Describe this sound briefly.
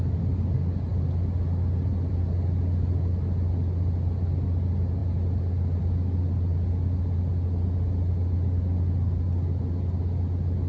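Cabin noise of an Embraer E190 in the climb after takeoff: a steady low drone from its GE CF34-10E turbofan engines and the airflow, heard inside the cabin by the wing.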